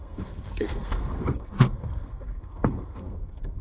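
Steady low rumble of wind and water around a boat on open sea, broken by two sharp knocks, the louder about two seconds in and another about a second later.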